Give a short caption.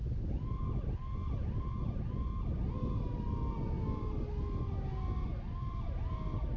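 Fire rescue truck's sirens sounding while responding.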